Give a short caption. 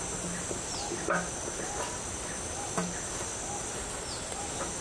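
A steady, high-pitched insect chorus. Scattered sharp clicks and knocks come from hands and tools working on a small engine-driven water pump.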